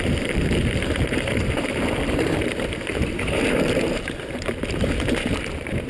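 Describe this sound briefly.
Mountain bike running fast down a dirt trail: wind buffeting the microphone over the rumble of tyres on dirt and the bike rattling over bumps.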